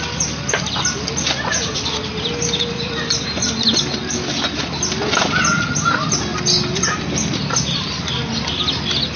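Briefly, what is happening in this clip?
Birds chirping in quick, evenly repeated high notes throughout, with chickens clucking and occasional sharp clicks.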